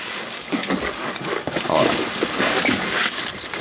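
Cardboard box flaps and bubble wrap rustling and crinkling as hands dig into a box and lift out a bubble-wrapped package, with irregular scrapes and sharper crackles, the loudest about two and three seconds in.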